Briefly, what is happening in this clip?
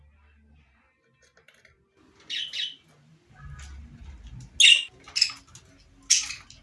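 Caged budgerigars and lovebirds giving short, shrill chirps and squawks, about a dozen in all, with quieter chattering between them.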